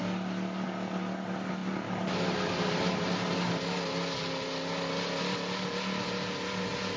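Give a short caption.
Engine of a heavily modified 1979 Ford Bronco running hard under load as it crawls over deep mud mounds, its pitch rising and falling with the throttle.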